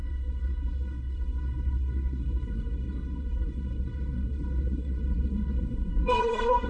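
Level-crossing warning signal beeping steadily, about three short beeps a second, over a low engine rumble. About six seconds in, a loud single-note horn sounds for about a second.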